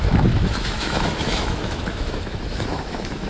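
Mountain bike riding fast down a rough dirt singletrack: wind buffeting the microphone, with tyre noise and many short knocks and rattles from the bike over the rough ground.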